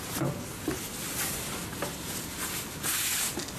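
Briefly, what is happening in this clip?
Cloth being handled on a sewing machine table: a short rustling swish of fabric being slid across, with a few light knocks and clicks.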